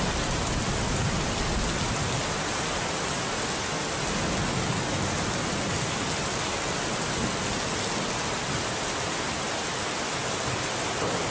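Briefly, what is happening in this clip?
Steady rain falling, with low rolls of thunder swelling and fading.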